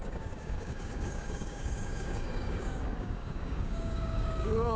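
Wind rushing over the microphone while riding a LiveWire electric motorcycle, with the motor's thin whine faintly audible and slowly falling in pitch as the bike eases off. Near the end a short wavering tone drops in pitch.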